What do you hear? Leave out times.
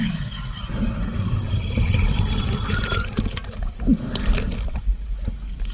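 A scuba diver breathing underwater, heard through the camera housing.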